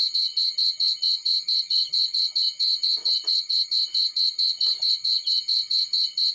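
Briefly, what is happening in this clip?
Crickets chirping loudly in a fast, even pulsing trill.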